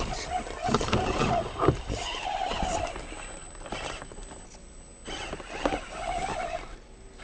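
Axial SCX24 micro RC crawler's small electric motor and gears whining, the pitch rising and falling with the throttle as it climbs over rocks. Short clicks and knocks of the tires and chassis against the rock come through, over a faint steady high-pitched whine.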